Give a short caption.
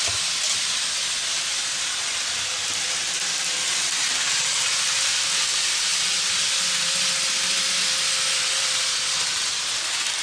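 Kato N gauge Class 800 model train running along the layout track: a steady hiss of the small wheels and motor.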